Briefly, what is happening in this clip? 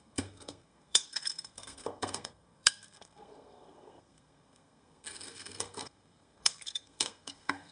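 Stained glass being worked with a glass cutter and running pliers.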